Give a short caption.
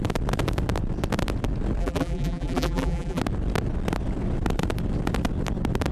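Motorcycle engine running steadily while riding in traffic.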